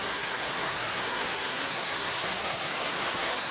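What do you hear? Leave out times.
Waterfall: a steady, dense rush of falling water.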